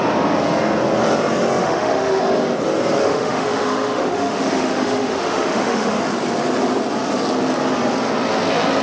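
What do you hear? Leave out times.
Several dirt-track stock car engines running together at racing speed. They make one loud, continuous sound whose many pitches keep rising and falling as the cars accelerate and lift through the turns.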